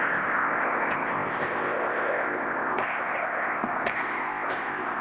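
Ice hockey play: a steady rushing noise of skating on the ice, with sharp clacks of sticks and puck about a second, three seconds and four seconds in.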